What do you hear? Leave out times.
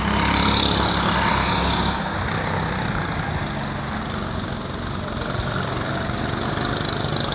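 Go-kart engines running around the track.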